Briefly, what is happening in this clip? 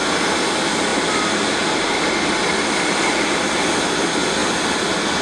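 General Electric GEnx-2B67 turbofans of a Boeing 747-8 freighter running at idle while the aircraft is under tow: a loud, steady jet engine rush with a thin high whine on top, unchanging throughout.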